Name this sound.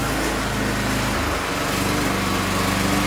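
tractor engine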